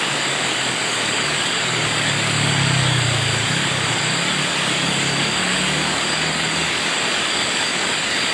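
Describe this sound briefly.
Shallow rocky river rushing steadily as it breaks white over boulders in small rapids.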